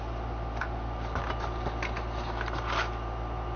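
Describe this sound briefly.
Light handling of a cardboard box and packaging.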